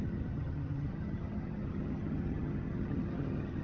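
Hero Splendor single-cylinder motorcycle engine running steadily at cruising speed, with wind and road noise from riding.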